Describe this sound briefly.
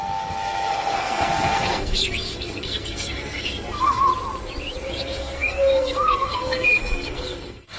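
A collage of city sound recordings cut one after another. First comes a steady mechanical hum with many even tones.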